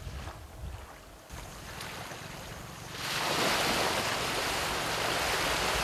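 Small waves washing onto a coral-rubble beach: a steady hiss of surf that comes in a little over halfway through, after a quieter stretch with only a faint low rumble.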